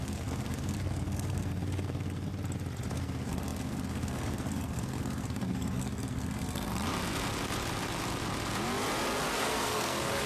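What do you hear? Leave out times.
Loud engines of sand drag trucks on paddle tires.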